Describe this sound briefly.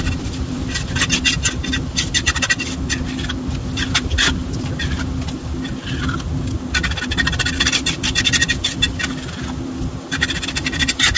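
Trowel scraping and spreading freshly poured wet concrete in a garage floor patch: repeated irregular rasping strokes with short pauses, over a steady low hum.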